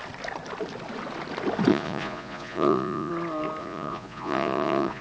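Water sloshing and splashing around a jigger pole worked beside a small boat. About three seconds in comes a low, steady, hum-like voice tone, held for over a second and then sounded again briefly near the end.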